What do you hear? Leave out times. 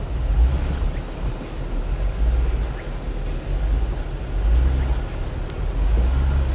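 2020 Jeep Gladiator Rubicon's 3.6-litre V6 and driveline at low speed on a rough dirt trail: a deep, uneven rumble that swells and eases as the truck works over the ground.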